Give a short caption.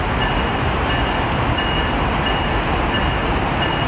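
Approaching train's locomotive giving a steady low rumble, with a bell ringing evenly and continuously over it.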